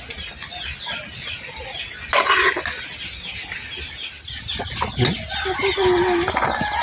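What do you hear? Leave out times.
Metal spoon scraping and clinking against a steel kadai as curry is ladled out.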